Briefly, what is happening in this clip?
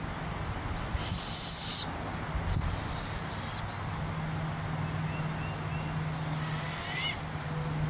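Owlet in a wooden nest box giving raspy, hissing begging calls.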